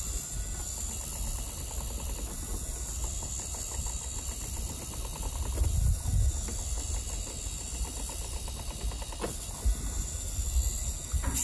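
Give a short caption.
Small hobby servo motor whirring as it turns plastic gears, with a few clicks early in its first run.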